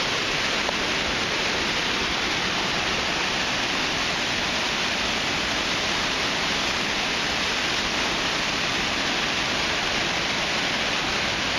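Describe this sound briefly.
Tall waterfall pouring down a rock face into a pool: a steady, unbroken rush of falling water.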